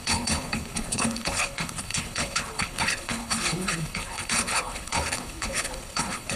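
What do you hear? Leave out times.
Minced garlic sizzling in oil in a stainless steel wok, stirred with a metal spatula that scrapes and clicks against the pan many times.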